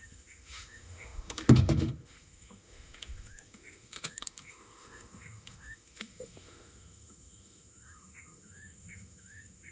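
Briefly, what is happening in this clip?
Riverside ambience: birds giving series of short rising chirps over a steady high-pitched tone.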